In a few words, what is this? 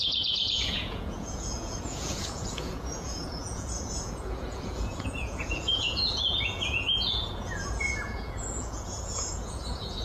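bird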